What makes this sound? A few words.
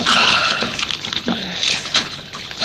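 water spray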